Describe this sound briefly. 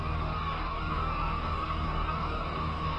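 Cessna 150's Continental O-200 four-cylinder engine and propeller droning steadily in flight, heard inside the cockpit together with the hiss of airflow over the cabin.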